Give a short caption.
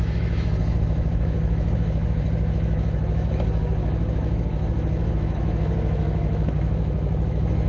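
Aprilia RSV4's V4 engine running under heavy wind rush at speed.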